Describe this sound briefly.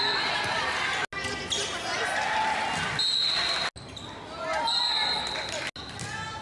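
Spectators' voices and shouts echoing around a school gymnasium during a volleyball rally, with the ball being hit and bouncing on the hardwood floor. Four short, high-pitched squeaks stand out, and the sound cuts out briefly several times.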